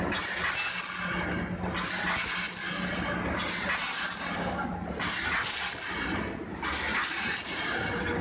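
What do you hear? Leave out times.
Wire mesh resistance welding machine running continuously.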